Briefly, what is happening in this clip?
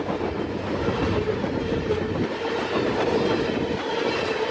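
Loaded coal hopper cars of a freight train rolling past close by at speed: a steady rumble and clatter of steel wheels on the rails, with a steady whine running under it.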